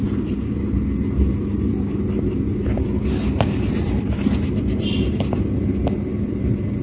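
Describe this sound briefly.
Colour pencil scratching on paper in short, repeated strokes, over a steady low hum. One sharp click stands out late on.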